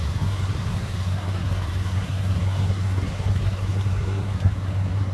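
Pickup truck's engine idling with a steady low hum, and one light knock about three-quarters of the way through.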